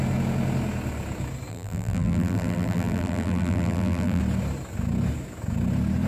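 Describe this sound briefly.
Diesel engine of a loaded Mitsubishi Fuso Canter dump truck labouring at crawling speed over a rutted mud track.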